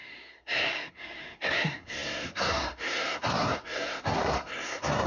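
A rapid run of short, breathy huffs, about two a second, some louder and heavier toward the end.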